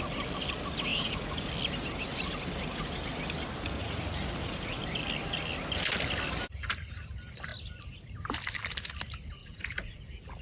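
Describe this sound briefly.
Insects droning on one steady very high pitch, with birds chirping and a falling trilling call over it.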